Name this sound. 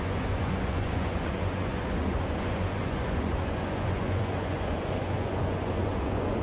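diesel train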